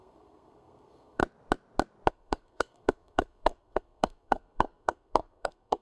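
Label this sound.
knife batoning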